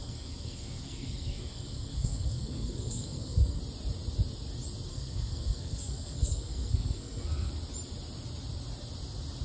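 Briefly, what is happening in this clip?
Outdoor ambience.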